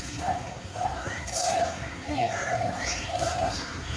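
Birds calling: a steady run of short cooing notes, each sliding up and then holding level, about two a second.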